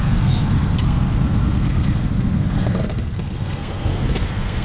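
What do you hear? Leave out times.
Wind buffeting an action camera's microphone.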